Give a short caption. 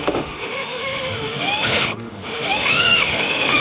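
RC scale rock crawler's electric motor and geartrain whining in throttle bursts as it crawls up a steep rock face, the pitch wavering with load.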